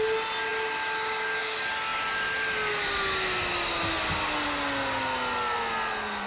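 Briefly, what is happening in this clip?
Bosch router fitted with a bearing-guided rabbeting bit.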